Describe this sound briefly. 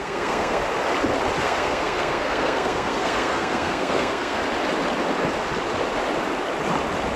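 Fast river water rushing and splashing around an open canoe, with paddle strokes in the water and wind buffeting the microphone.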